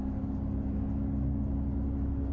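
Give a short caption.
Heavy truck's diesel engine and retarder droning steadily in the cab while holding the truck back on a long downhill, retarder on stage three in eighth gear with no foot brake.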